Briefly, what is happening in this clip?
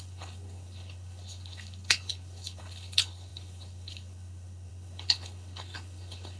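Close-miked chewing of flaky baked salmon, with scattered sharp clicks and smacks, over a steady low hum.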